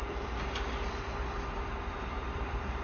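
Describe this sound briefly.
Pair of Metra EMD F40PH-2 diesel locomotives running light, their two-stroke V16 prime movers droning steadily with a constant tone over a deep rumble. A few short clicks come from the rails.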